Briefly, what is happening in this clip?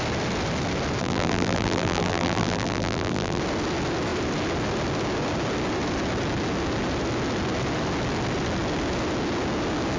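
Boeing F4B-2 replica biplane in flight, heard from cameras on the airframe.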